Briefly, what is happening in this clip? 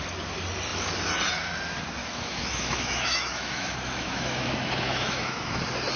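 Radio-controlled racing cars circuiting an asphalt track, their motors whining up and down in pitch as they accelerate and brake through the corners, growing louder each time the pack passes.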